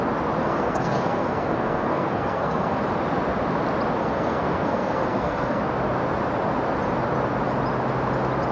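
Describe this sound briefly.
Steady roar of road traffic from a nearby motorway, with faint bird chirps now and then.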